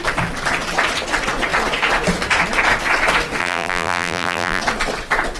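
Audience applauding: many hands clapping together, thinning out near the end.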